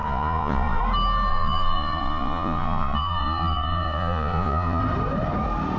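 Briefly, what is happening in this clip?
Several fire truck sirens sounding at once: one wails.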